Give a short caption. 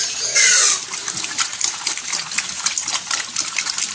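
Pigs eating wet feed: a steady run of wet smacking and slurping chomps.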